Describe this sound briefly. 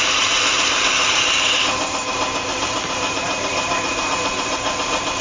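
Compressed-air paint spray gun hissing as it sprays paint onto brake discs.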